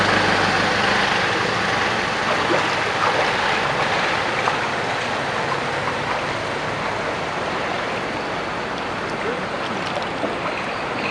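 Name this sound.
truck engine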